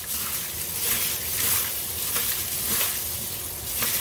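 Gloved hands mixing pork belly chunks in soy-and-five-spice marinade in a stainless steel tray: continuous wet squelching of the meat with rustling of the plastic gloves.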